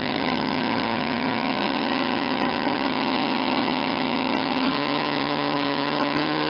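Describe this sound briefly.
Saito 50 single-cylinder four-stroke glow engine running on a test stand, turning a propeller at a steady speed.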